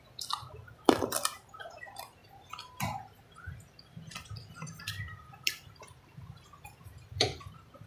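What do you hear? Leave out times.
Close-up eating sounds.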